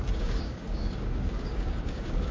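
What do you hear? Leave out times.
Steady low road and engine rumble inside a vehicle being driven along a paved two-lane highway.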